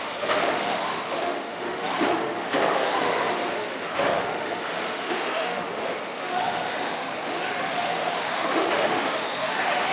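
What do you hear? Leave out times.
Electric radio-controlled cars, including a Traxxas Slash 4x4 short-course truck, being driven around a track. Their motors whine, rising and falling in pitch as they accelerate and slow.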